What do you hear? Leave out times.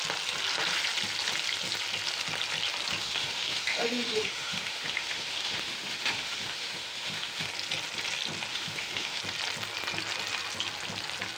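Rohu fish steaks frying in hot oil in a kadai: a steady sizzle full of small crackling pops.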